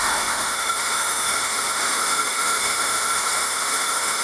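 Electric drill running steadily as a twist bit bores into cast iron, drilling a stop hole at the end of a crack in a skillet to keep the crack from spreading.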